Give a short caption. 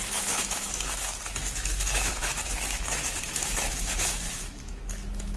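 Clear plastic wrapping crinkling as it is pulled off a small plastic toy by hand.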